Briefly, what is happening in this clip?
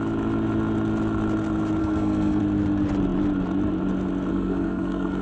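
Suzuki Gixxer 150's single-cylinder engine under acceleration, its pitch climbing as road speed builds.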